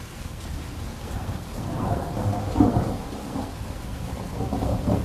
Soundscapes > Nature
Thunderstorm, Provence, France. 3
Recording of a thunderstorm in rural Provence, France in april 2025. The is third of three perspectives. In this one there is medium focus on raindrops. Recorded on 29th April 2025. Recorded using Sennheiser MKH 8040s in ORTF arrangement.